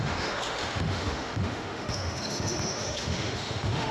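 Basketball bouncing on a court floor: a run of thuds, roughly two a second, over a steady background hubbub, with a few short high squeaks near the middle.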